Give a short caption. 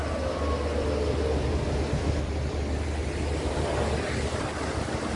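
Steady rushing noise with a heavy low rumble: wind buffeting the microphone on a moving open-air amusement ride.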